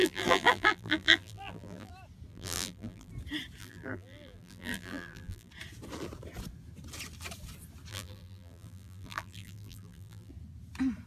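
A man laughing in a quick run of loud bursts, followed by scattered short voice sounds and sharp clicks and knocks of handling.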